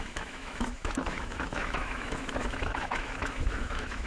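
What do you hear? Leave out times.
Mountain bike ridden over rocky, gravelly desert singletrack: knobby tyres crunching over loose dirt and rock, with frequent clicks and knocks from the chain and frame over the bumps.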